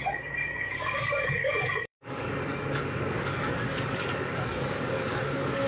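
Sumitomo hydraulic excavator's diesel engine running steadily as the bucket works a pile of earth: a continuous drone with a faint steady whine. The sound drops out for an instant about two seconds in, then the drone continues.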